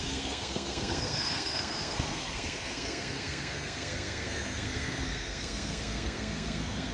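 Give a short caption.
Double-decker bus engines running and pulling away in busy traffic, with tyres hissing on the wet road.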